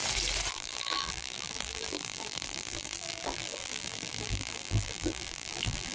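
Hot oil sizzling and crackling in a nonstick frying pan as green chillies, ginger-garlic paste and cumin powder fry in it, with a few low knocks around five seconds in.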